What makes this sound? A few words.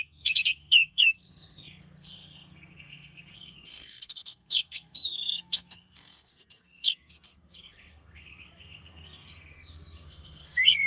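thrush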